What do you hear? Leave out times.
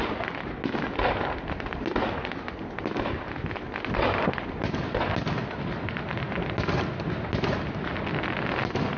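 Aerial firework shells bursting in quick succession: a run of sharp bangs and crackling.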